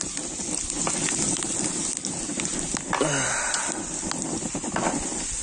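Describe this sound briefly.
Campfire crackling with irregular sharp pops over a steady high drone of night insects.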